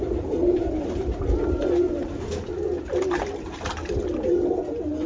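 Domestic pigeons cooing over and over, low wavering calls. A few short splashes of water come from a bucket as a pigeon is dipped in it.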